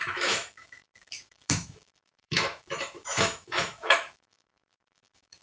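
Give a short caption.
Plastic K'nex pieces clicking and clattering as they are picked out and handled, in several short bursts with pauses between.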